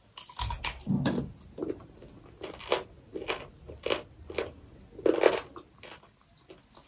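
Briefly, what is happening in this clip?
A person biting and chewing a hard fried chicken foot close to the microphone: irregular crisp crunches, with a few heavier bites spread through.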